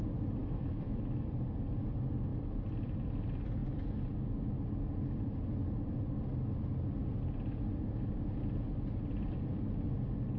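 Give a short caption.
Steady drone of a camper van cruising at constant speed on a sealed road, heard from inside the cabin: engine, tyre and wind noise, unchanging throughout.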